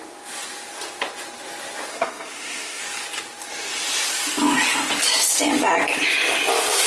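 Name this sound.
balloon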